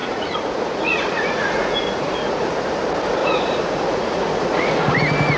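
Sea waves washing against the shore, with gulls crying now and then. A low, rapid throbbing joins about four and a half seconds in.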